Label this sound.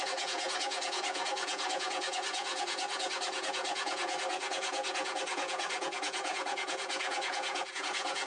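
handsaw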